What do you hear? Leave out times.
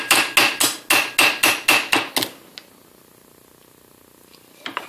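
Hammer striking a reciprocating saw blade clamped in a steel bench vise.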